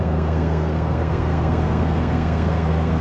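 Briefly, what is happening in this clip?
A tractor-trailer's diesel engine running steadily at cruising speed, with road and wind noise.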